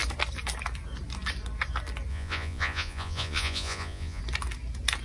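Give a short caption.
Kitten suckling from a plastic feeding bottle: faint, quick, irregular clicks of its mouth working the nipple, over a low steady hum.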